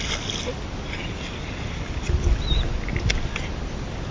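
Wind and water noise on a small fishing boat, a low rumble, with scattered light clicks and a couple of brief faint high squeaks.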